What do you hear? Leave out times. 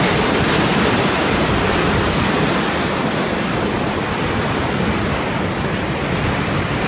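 Ocean surf crashing and churning against a rocky shore: a steady wash of white water.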